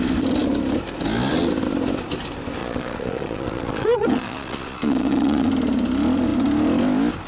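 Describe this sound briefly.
Dirt bike engine being ridden hard off-road, repeatedly revving up and easing off, its pitch rising and falling with throttle and gear changes and dropping briefly several times.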